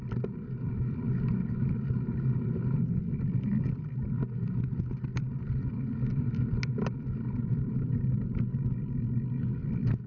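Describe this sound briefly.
Mountain bike ridden fast along a dirt trail: a steady rumble of tyre noise and wind on the microphone, with scattered sharp knocks and rattles as it goes over bumps.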